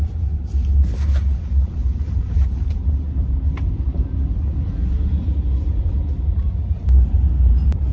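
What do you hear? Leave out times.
Inside a moving car's cabin from the back seat: a steady, loud low road rumble, with a few faint ticks.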